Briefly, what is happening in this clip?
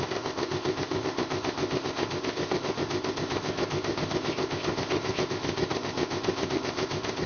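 CNY computerized embroidery machine stitching a design: the needle bar runs in a fast, even rhythm while the embroidery hoop moves the fabric under the needle.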